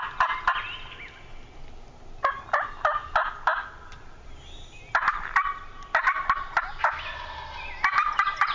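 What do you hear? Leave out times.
Wild turkey tom gobbling repeatedly.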